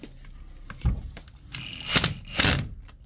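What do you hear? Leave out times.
Handling noise from a washing machine motor being reassembled and screwed back together.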